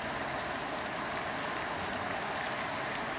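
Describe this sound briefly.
Steady rain falling onto standing water, the drops splashing on its surface in an even, unbroken hiss.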